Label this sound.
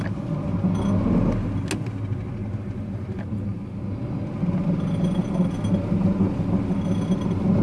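outboard motor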